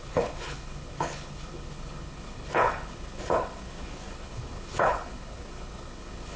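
Knife cutting cherry tomatoes on a wooden cutting board: six separate knocks of the blade against the board, roughly a second apart, the loudest about two and a half and four and a half seconds in.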